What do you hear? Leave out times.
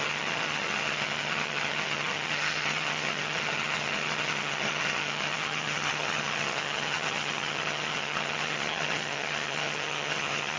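Vehicle engines idling steadily under a constant hiss of street noise.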